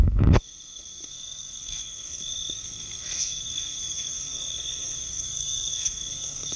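Night insects, crickets or similar, trilling steadily in several high, unbroken tones. It opens with a short burst of loud low rumbling noise that cuts off abruptly under half a second in.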